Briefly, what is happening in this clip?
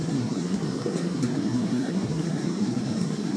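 Steady cabin noise of a jet airliner on its landing approach: engine and airflow noise heard from inside the cabin.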